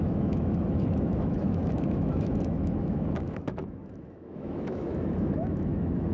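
Steady airliner cabin noise: a constant low rumble of engines and rushing air. A few sharp clicks come about three seconds in, and the sound dips briefly before returning.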